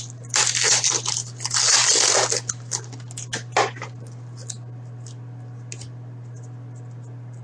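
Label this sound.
card pack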